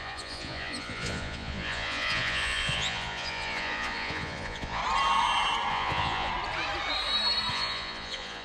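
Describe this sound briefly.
Indoor volleyball match sounds in a large gym: players' calls and shouts, shoe squeaks on the wooden court and the thud of the ball.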